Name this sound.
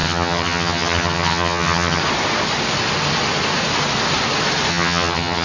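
fan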